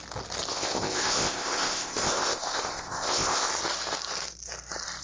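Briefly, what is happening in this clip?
A sheet of aluminium foil, a burrito wrapper, being crumpled into a ball by hand.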